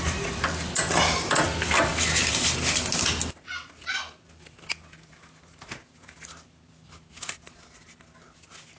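Scattered, irregular clicks and clinks of hand tools on the rack-and-pinion mounting bolts, over a low steady background hum. About three seconds in, the sound drops abruptly to near silence, leaving only a few faint ticks.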